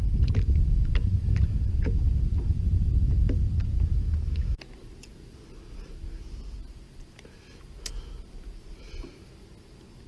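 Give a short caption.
Wind buffeting the camera microphone.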